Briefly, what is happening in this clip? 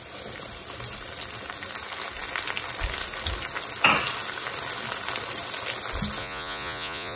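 Chopped onions, curry leaves and ginger-garlic paste sizzling in hot oil in a frying pan, with scattered short knocks and scrapes from stirring.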